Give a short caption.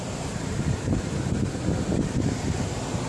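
Irregular rumbling and rustling handling noise on a handheld microphone, like wind on the mic, with no steady tone.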